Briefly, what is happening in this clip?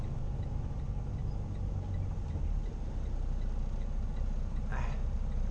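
Semi-truck diesel engine idling, heard from inside the cab as a steady low rumble.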